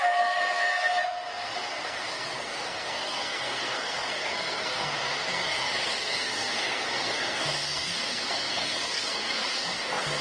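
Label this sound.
steam locomotive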